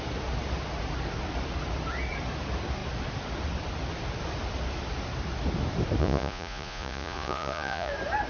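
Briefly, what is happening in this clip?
Steady roar of Niagara Falls' plunging water and churning spray.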